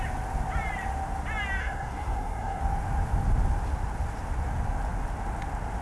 place revisited. cold agressive wind today
(Sony PCM D50, OKM2)
Berlin, Germany, January 2015